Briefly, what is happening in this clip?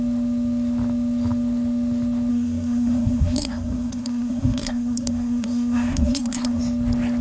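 A steady low-pitched hum, with faint computer mouse clicks scattered through.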